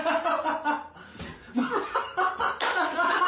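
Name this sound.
laughter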